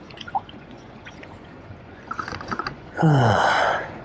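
A man's loud, breathy sigh with a falling pitch about three seconds in, after a few faint ticks.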